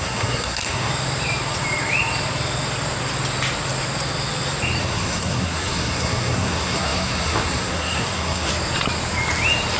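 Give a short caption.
Forest ambience.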